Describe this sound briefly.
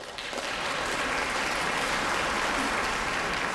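Audience applauding.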